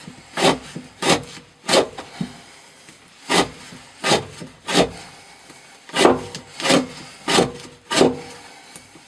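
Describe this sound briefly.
A knife blade of CPM 15V steel, with a 42° V edge, is pushed again and again across the edge of a wooden batten, shaving off curls of wood.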